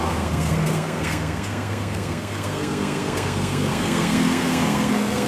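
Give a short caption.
Street traffic.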